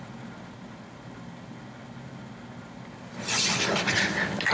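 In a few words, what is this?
camera handling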